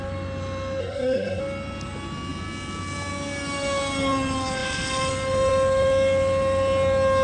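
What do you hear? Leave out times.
Electric motor and propeller of a radio-controlled model jet whining steadily in flight, the pitch wavering slightly.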